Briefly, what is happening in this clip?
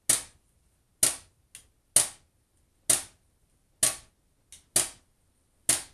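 Single water drops falling from a faucet onto a plastic bag, each landing as a sharp tap.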